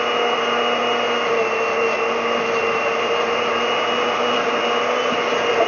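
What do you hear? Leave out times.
Electric blender motor spinning up at once and running at a steady speed, puréeing fried onion, ají amarillo peppers and milk into a thick sauce.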